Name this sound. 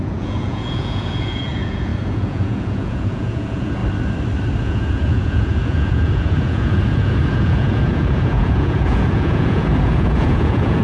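train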